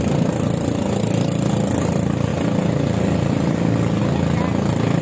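Outrigger boat (bangka) engine running steadily, an even low hum that does not change, with a constant hiss over it.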